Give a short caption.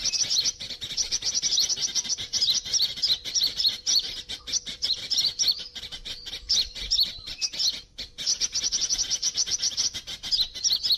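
Sunbird lure call (suara pikat): a fast, near-continuous stream of thin, high-pitched chirps and trills.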